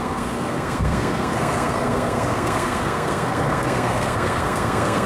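Steady rumble of vehicle noise, with a single low thump about a second in, after which it runs a little louder.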